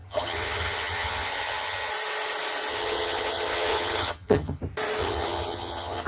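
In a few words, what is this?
cordless drill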